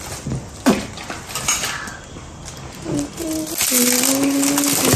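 Shiny gift wrapping being handled and torn open, soft taps at first, then crinkling from about two-thirds of the way in. A steady pitched tone, voice-like, joins the crinkling over the last second and a half.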